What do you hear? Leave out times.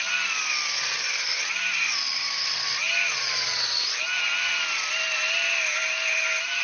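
Corded angle grinder cutting out the old mortar joints between stone patio slabs, ahead of re-pointing. The motor's whine dips and recovers in pitch as the disc bites into the joint.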